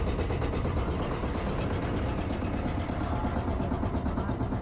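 Engine of a motorized outrigger boat (bangka) running steadily under way, with a fast, even pulse.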